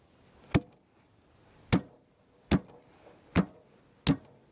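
Five sharp knocks, irregularly spaced about a second apart, from hand work on a tractor's unseated front tyre and rim.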